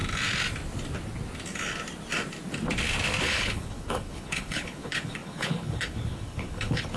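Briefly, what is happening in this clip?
Rope and metal bow fittings on a sailboat being handled: a run of small clicks and knocks.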